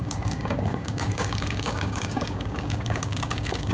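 Small blind-box packaging handled and opened by hand: irregular crinkling with many sharp little clicks.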